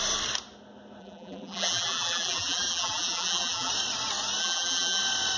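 Hercules cordless drill boring quarter-inch holes in wood. The motor whines, stops about half a second in, then starts again and runs steadily, handling the bit without a problem.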